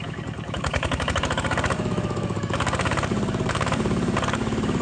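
New Kubota ZT155 single-cylinder diesel engine running just after starting: a rapid, even chugging beat that quickens over the first second, then holds steady.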